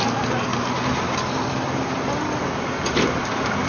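Steady din of road traffic with a low hum underneath and faint voices of people nearby mixed in.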